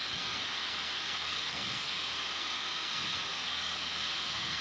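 Steady static hiss from the aircraft's COM radio with its squelch open during a frequency change, heard through the headset audio feed.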